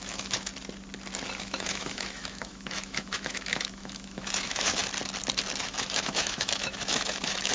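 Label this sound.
plastic bag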